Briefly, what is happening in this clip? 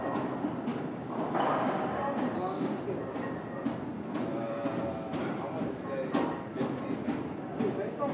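Echoing racquetball court: scattered sharp ball and racquet impacts off the walls, with indistinct voices.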